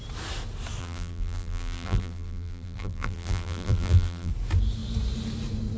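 Car driving, heard from inside the cabin: a steady low rumble of engine and road noise, with a few short knocks in the middle and the engine note growing a little stronger near the end.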